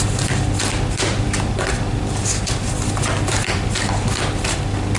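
A tarot card deck being shuffled and handled: irregular crisp snaps and slides of the cards, with one sharper snap about a second in.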